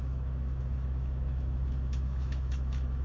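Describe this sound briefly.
Toyota HiAce van driving, heard from inside the cabin: a steady low engine and road drone.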